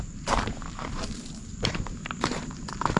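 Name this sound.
footsteps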